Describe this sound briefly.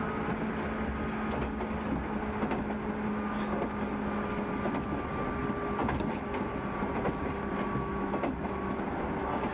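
Running noise of a JR 205 series 600 subseries electric motor car (MoHa 204-602) at speed, with the steady whine of its traction motors, which have externally mounted cooling fans, and gears over a heavy rumble from the wheels. The whine's pitch drifts slowly lower, and there are occasional sharp clicks from the wheels on the rails.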